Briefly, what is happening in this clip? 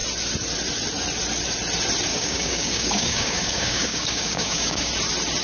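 Shower running: a steady hiss of spraying water, unbroken throughout.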